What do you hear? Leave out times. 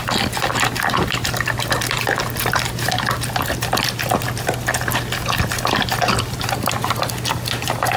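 A dog eating soaked kibble from a plastic tub: irregular wet chewing and crunching, with many quick clicks of teeth and snout against the food and the container.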